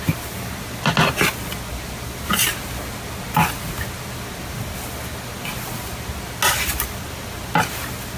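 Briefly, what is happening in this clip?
Toad striking at mealworms on a tile floor.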